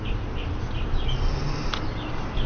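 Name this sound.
bird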